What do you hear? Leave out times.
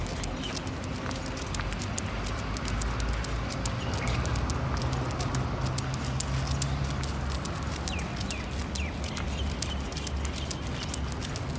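German shepherd's claws clicking irregularly on paving tiles as it walks, over a low steady hum.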